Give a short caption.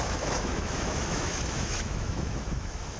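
Wind buffeting the microphone in a heavy low rumble, with waves washing over the rocks of the shore beneath.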